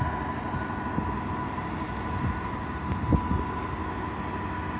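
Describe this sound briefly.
Class 222 Meridian diesel multiple unit passing close by.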